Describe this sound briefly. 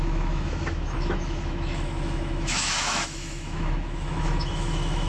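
Diesel engine of a truck-mounted tree spade running steadily while the spade's hydraulic blades are worked.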